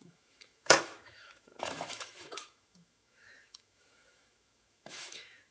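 Hands handling a felt-tip marker: one sharp click about a second in, then short rustling scuffs near 2 s and again near 5 s.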